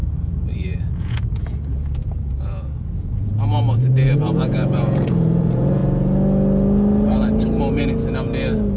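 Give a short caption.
Car cabin while driving: a steady low engine and road rumble.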